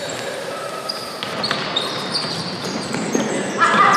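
Futsal players' shoes squeaking sharply on a wooden sports-hall floor, mixed with the thuds of the ball being kicked and touched. A brief louder squeal comes just before the end.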